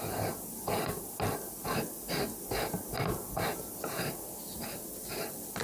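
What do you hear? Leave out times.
Steel blade prying the bezel off a vintage Omega Seamaster 120 watch case.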